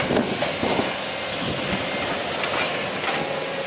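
Hybrid Cosmo 2000 demolition excavator running on its crawler tracks, a steady mechanical rumble with light metallic clanking.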